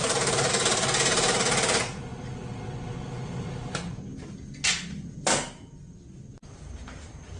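A power tool running loudly for a few seconds and then stopping. A low hum is left, broken by a few sharp knocks, typical of wood and tools being handled.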